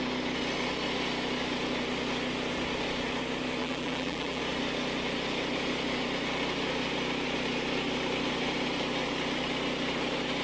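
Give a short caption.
Kohler gas engine on a Woodland Mills bandsaw mill running steadily at high throttle.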